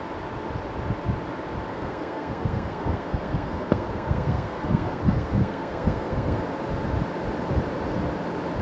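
Air buffeting the microphone in irregular low gusts over the steady hum of greenhouse ventilation fans. About eight and a half seconds in, it changes abruptly to a louder, steadier whir.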